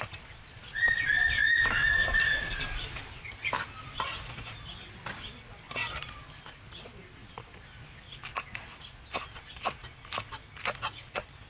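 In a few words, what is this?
chopping board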